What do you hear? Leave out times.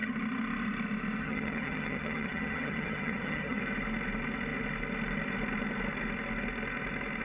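BMW F650 GS motorcycle engine running while riding, with road and wind noise, picked up by a camera mounted low beside the front wheel.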